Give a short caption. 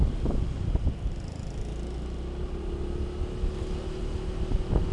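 Motor scooter being ridden along a road.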